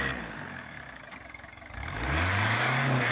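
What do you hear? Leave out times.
Fiat 1.9 TD four-cylinder turbodiesel of a homemade 4x4 tractor revving hard under load in deep mud, its revs rising and falling.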